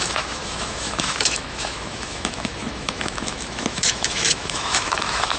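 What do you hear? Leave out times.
A small digging tool scraping and chipping at a crumbly plaster dig block, with irregular clicks and short scratches as bits of plaster break away from around the embedded stone.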